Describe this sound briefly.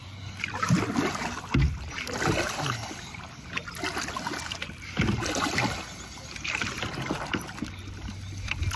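Kayak paddle strokes.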